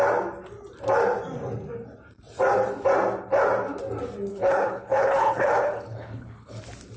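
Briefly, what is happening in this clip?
Dogs barking in a shelter kennel.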